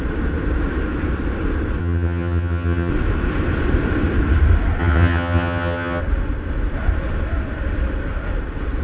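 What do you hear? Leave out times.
Wind rushing over the microphone of a camera mounted on a paraglider in flight.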